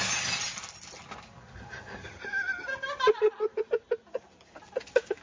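A 17-inch Samsung 793s CRT monitor hitting concrete after a fall: a loud crash as it lands, with glass and plastic shattering for about a second. About three seconds in, a voice follows in a run of short, rapid bursts.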